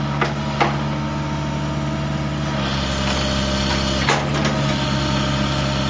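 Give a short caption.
Sumitomo SH75 excavator's diesel engine running steadily while the machine slews and moves its boom and arm.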